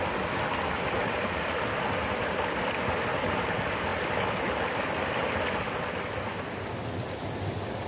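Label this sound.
stream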